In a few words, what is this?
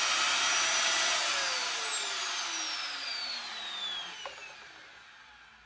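vacuum motor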